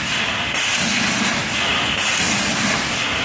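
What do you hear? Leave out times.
CNC plasma cutter's torch hissing as its arc cuts carbon steel plate at 63 A power. The hiss is steady.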